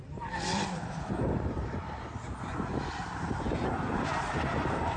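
Drift car sliding sideways around tire barrels, its engine held at high revs with the tyres scrubbing across the asphalt. It gets louder about half a second in and stays loud.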